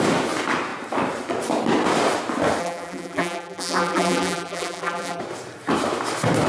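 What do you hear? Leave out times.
Boxing gloves striking during sparring: several sharp slaps and thuds at an irregular pace, each with the short echo of a bare garage. Shoes scuff on the concrete floor between the blows.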